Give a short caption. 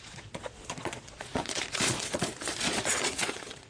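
2024 Bowman Chrome baseball card packs being torn open by hand, their wrappers crinkling in irregular bursts with a few short pauses.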